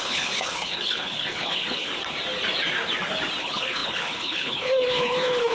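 A flock of chickens clucking and cheeping together, with one longer drawn-out call near the end.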